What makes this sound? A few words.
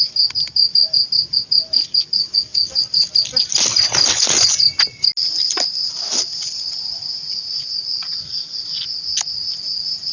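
cricket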